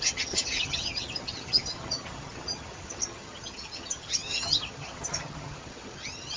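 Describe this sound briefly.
European goldfinch × redpoll hybrid singing in long phrases of rapid, high twittering notes, with brief pauses between phrases.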